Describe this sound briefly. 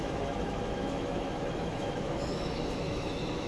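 MTR South Island Line S-train arriving and braking to a stop.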